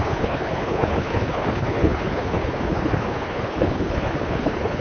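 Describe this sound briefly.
Small sea waves breaking and washing over a sandy beach, a steady surf wash, with wind buffeting the microphone.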